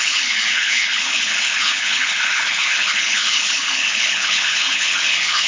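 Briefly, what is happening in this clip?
Small angle grinder with a 3-inch disc grinding down hard MIG plug welds on sheet steel, running without a break. Its high whine wavers in pitch over a steady grinding hiss as the disc is pressed into the welds.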